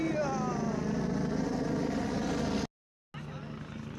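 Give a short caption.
Helicopter running close by, its rotor and turbine making a loud steady hum.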